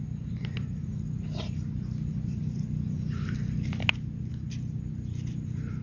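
A steady low engine hum, growing slightly louder, with a few sharp clicks, the loudest about four seconds in.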